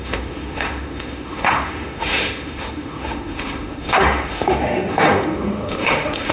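Metal utensil tossing a chopped salad in a plastic dish, knocking and scraping against the dish in several irregular taps.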